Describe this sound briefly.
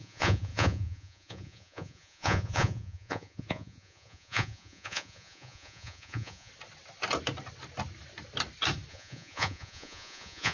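Hammer blows on wood, struck in quick runs of several blows with short pauses between, as when nailing boards together.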